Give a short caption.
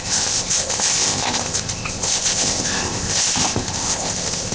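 Dry grey powdery clumps crushed and crumbled by hand, a steady soft crackle and hiss of powder sifting through the fingers, broken by a few sharper crunches as bigger lumps give way.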